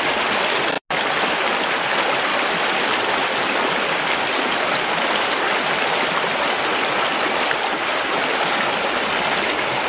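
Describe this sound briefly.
Shallow rocky stream rushing and splashing over stones: a steady, dense wash of flowing water.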